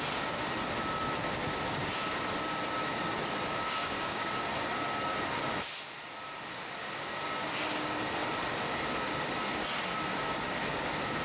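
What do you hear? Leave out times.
Loud, steady drone of plant machinery inside a chemical works building.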